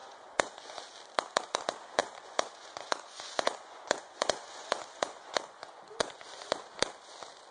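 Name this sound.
fireworks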